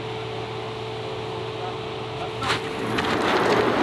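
A car launching hard from a standing start, a sharp burst of noise about three seconds in and the sound growing louder as it pulls away, with people's voices rising near the end.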